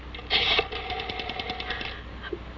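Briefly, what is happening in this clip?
Old desk telephone being handled.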